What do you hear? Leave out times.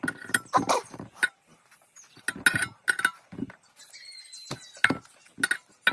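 A knife cutting small pieces off a hand-held chunk of food, with the pieces dropping into a large stainless steel basin: irregular clicks, knocks and clinks, some in quick runs.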